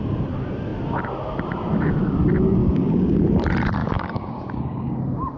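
Waterfall pouring down over the lazy river and spattering straight onto the microphone: a loud rushing wash of falling water, heaviest in the middle, with a burst of sharp splashes about three and a half seconds in.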